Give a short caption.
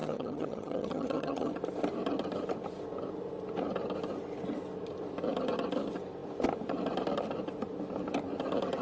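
Sewer inspection camera being pulled back through a sewer pipe, its head and push cable scraping and rattling along the pipe wall.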